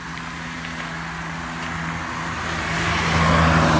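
A motor vehicle, growing steadily louder to its loudest near the end, over a steady low hum.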